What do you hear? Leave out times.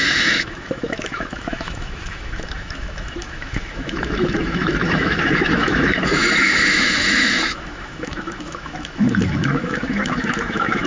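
Scuba diver breathing through an open-circuit regulator underwater: a hiss on each inhale.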